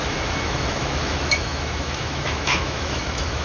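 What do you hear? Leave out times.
Steady low machinery rumble of a ship's engine room, with a gas torch flame hissing as it heats the bearing on an electric motor's rotor shaft so a puller can draw the bearing off. Sharp metallic clicks come now and then, about ten in all.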